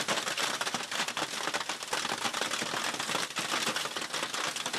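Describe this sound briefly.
Hail and heavy rain pelting down steadily: a dense, continuous patter of countless small impacts.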